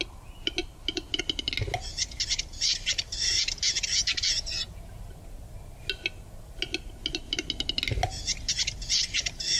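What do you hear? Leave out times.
Wood campfire crackling.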